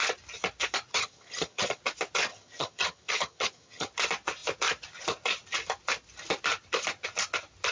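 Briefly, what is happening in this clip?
A deck of tarot cards being shuffled by hand.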